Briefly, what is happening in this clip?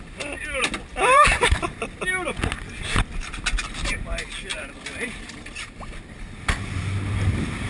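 Splashing and sharp knocks as a striped bass is netted and brought aboard, mixed with short gliding squeaks.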